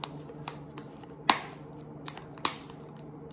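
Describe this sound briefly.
Plastic clicks and crackles from a cream cheese tub being handled and its snap-on lid pried off.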